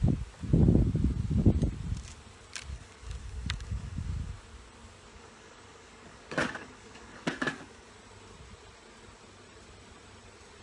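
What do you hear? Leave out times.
Honey bees buzzing around an open hive.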